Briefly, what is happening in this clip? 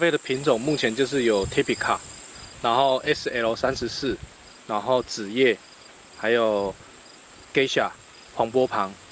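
A man talking, with a steady high-pitched insect drone behind his voice.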